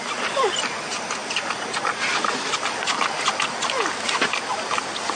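Baby macaque sucking milk from a plastic bottle held to its mouth: many small wet clicks and smacks, irregular, throughout.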